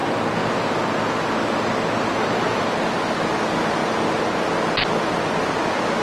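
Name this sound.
hiss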